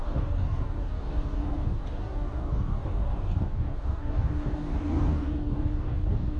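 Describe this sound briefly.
Wind rushing and buffeting over the microphone of a mountain bike descending a paved road at speed, with the rolling noise of the tyres on asphalt and a low hum that comes and goes.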